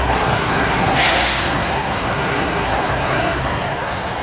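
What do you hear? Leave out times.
Peterbilt 359's big diesel engine idling steadily.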